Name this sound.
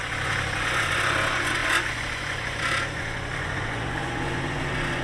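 tractor engine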